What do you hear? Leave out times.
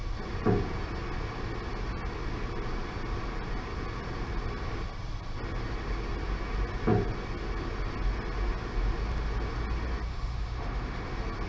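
Audio picked up by a fiber-optic distributed acoustic sensing cable: steady noise from a substation control house.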